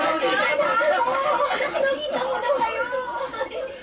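Several voices talking and exclaiming over one another: excited group chatter, as heard through a TV set's speaker.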